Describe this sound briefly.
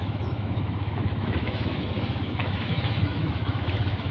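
Motorcycle engine running steadily while riding at low speed.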